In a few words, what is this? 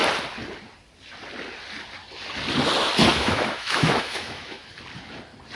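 wind and surf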